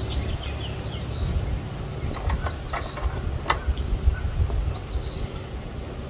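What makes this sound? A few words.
birds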